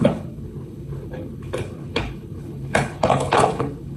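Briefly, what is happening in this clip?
Hair being brushed, with rustling and handling noise over a steady low hum.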